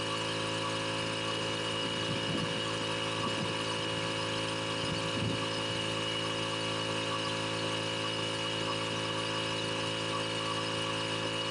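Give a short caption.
Pressure washer running steadily: a motor hum with an even high whine over the hiss of the water spray.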